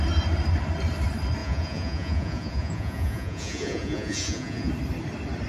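A Union Pacific freight train passing close by: the last diesel locomotives go by with a steady low rumble, then double-stack container well cars roll past. Two brief high-pitched wheel squeals come a little over halfway through.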